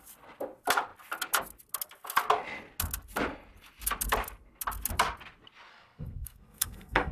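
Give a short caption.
Irregular thumps, knocks and scrapes of someone on a ladder handling a ceiling attic-access hatch.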